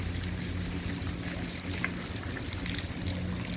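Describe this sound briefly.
Steady light rain falling on a wet paved street, an even hiss with a low rumble underneath.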